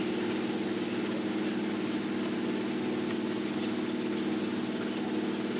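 A steady, even engine-like hum that holds one pitch throughout, with a brief faint high chirp about two seconds in.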